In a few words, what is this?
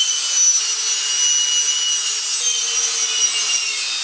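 power tools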